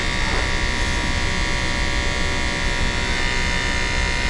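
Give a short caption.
Electric dog-grooming clipper running steadily at a constant pitch as it trims the fur on a Shih Tzu's leg.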